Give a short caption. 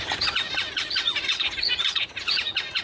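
Mixed aviary of small cage birds chirping and calling over one another in many short, rapid notes.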